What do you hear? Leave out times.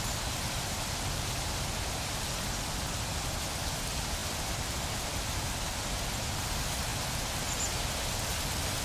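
A steady, even hiss of noise with no distinct events.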